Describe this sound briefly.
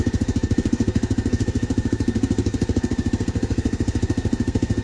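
Yamaha Grizzly ATV's single-cylinder four-stroke engine idling steadily with an even, rapid putter.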